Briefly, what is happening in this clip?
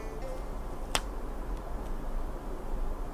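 Small handling sounds of stickers being worked with a plastic sticker tweezer.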